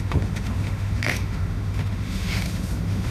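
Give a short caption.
A speaker protection relay from a Sansui AU-D607F amplifier handled by hand, its armature pushed by a fingertip with the return spring removed: a few light clicks.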